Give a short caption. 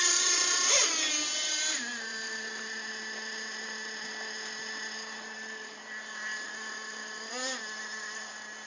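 Radio-controlled monster truck's motor revving up and down in repeated bursts, its pitch sweeping up and falling back.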